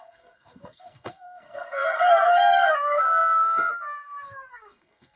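A rooster crowing once, one long crow starting about one and a half seconds in and trailing off with a falling pitch near the end. Faint rustling and light knocks from sacks being handled come before and after it.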